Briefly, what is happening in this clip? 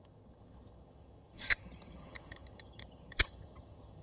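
Scattered sharp clicks and knocks.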